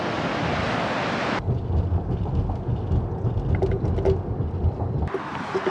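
Wind blowing on the microphone, cut about one and a half seconds in to the low tyre and road rumble inside the cabin of a Tesla Model Y, an electric car, as it drives. A second cut near the end brings back the wind.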